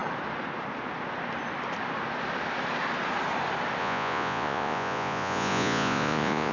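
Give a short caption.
Road traffic on a wide multi-lane street: a steady wash of passing cars and tyre noise.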